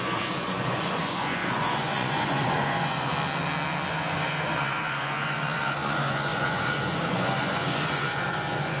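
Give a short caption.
Dirt bike engines running and revving off and on, their pitch wavering up and down.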